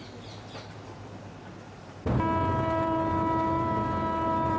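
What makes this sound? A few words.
train horn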